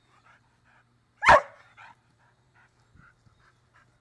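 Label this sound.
dog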